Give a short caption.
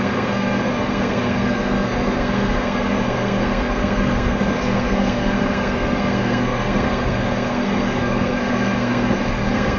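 Electric drive motor of a radio-controlled model boat running at an even speed, heard from the boat's onboard deck camera: a steady hum at a constant pitch under a hiss.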